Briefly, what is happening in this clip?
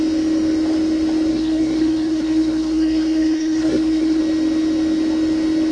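Vacuum-type bee vac running with a steady hum and rush of air as its hose sucks live honeybees off exposed honeycomb.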